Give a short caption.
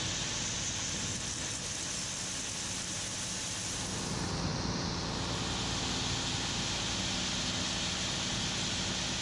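Tractor engine running steadily under load while a Brent grain cart's auger unloads shelled corn into a semi hopper trailer, with a dense steady hiss of grain pouring into the trailer.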